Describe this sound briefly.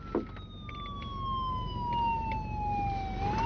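Recorded police siren wailing.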